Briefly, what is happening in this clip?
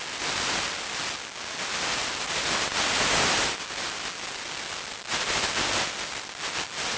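Loud, steady hiss of radio static from an analog FPV video downlink's audio channel.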